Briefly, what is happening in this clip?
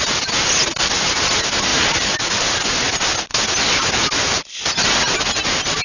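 Portable band saw cutting steel flat bar, played back fast-forwarded so it comes through as a steady hiss. The hiss breaks off suddenly several times for a moment where the footage is cut.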